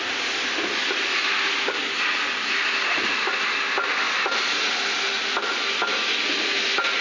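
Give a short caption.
Steady, loud hiss and hum of running machinery in a large workshop.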